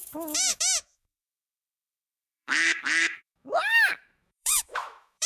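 Duck quacking: a quick run of short quacks, a pause of over a second, then single quacks spaced about a second apart.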